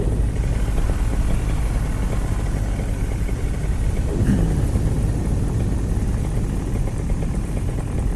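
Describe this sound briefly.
Paramotor engine running low under wind noise on the microphone.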